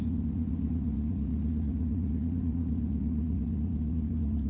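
Vehicle engine idling steadily and loudly, holding an even pitch with no revving.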